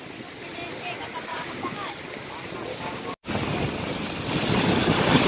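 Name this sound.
waves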